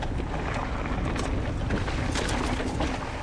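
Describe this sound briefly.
Mountain bike descending a dirt trail at speed: wind buffeting the camera microphone as a heavy rumble, with tyre noise on the dirt and frequent clicks and knocks from the bike rattling over rough ground.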